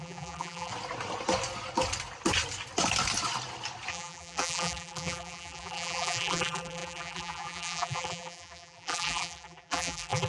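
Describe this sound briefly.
A claw hammer strikes and chips big slabs of ice floating in a water-filled chest freezer, giving sharp, irregular knocks and cracks, several in quick clusters. Between the strikes, water sloshes and splashes as the slabs are moved.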